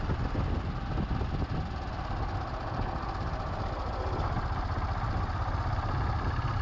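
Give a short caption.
Royal Enfield Himalayan's single-cylinder engine running while the motorcycle is ridden, mixed with wind rush on a camera microphone.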